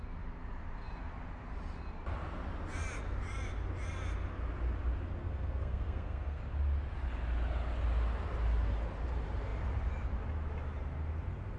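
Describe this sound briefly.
Street traffic.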